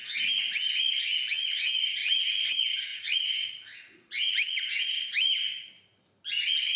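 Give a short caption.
Cockatiels screaming loud, shrill contact calls over and over, the calls of a mated pair separated from each other.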